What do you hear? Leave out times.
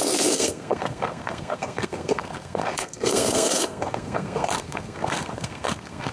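Close-miked slurping and chewing of cold naengmyeon noodles.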